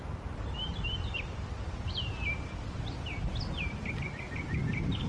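A songbird chirping: short high notes that slide downward, coming faster in a quick run of notes near the end, over a steady low outdoor rumble.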